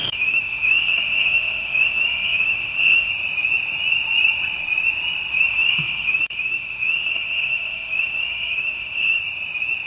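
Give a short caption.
Night insect chorus: crickets trilling steadily in a high, pulsing band.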